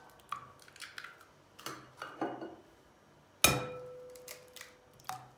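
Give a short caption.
Raw eggs cracked one at a time against the rim of a glass mixing bowl.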